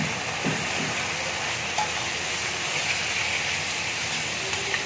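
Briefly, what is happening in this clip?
Fish head and spice paste frying in hot oil in a wok, with a steady sizzling hiss and a few light scrapes of the metal spatula as it is stirred.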